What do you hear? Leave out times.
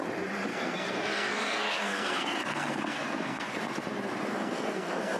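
Rallycross Supercars racing past on a loose dirt section, their engines running hard under throttle.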